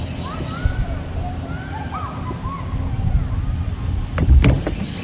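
Birds calling in a run of short chirps that rise and fall, over a low background rumble. About four and a half seconds in, a single sharp knock stands out.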